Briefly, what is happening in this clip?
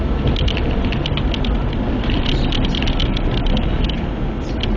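Car driving on a winding road, heard from inside the cabin: a steady rumble of engine and road noise, with many scattered light clicks and rattles over it.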